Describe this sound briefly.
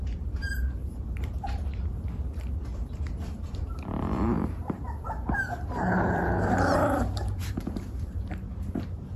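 Three-week-old Dogo Argentino puppies making small growls and whimpers as they wrestle and mouth each other in play, in several short bouts.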